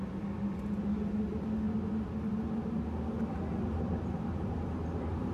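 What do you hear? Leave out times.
Yongin EverLine light-rail train (Bombardier ART 200, driven by linear induction motors) running between stations, heard from inside the car: a steady rumble of wheels and running gear.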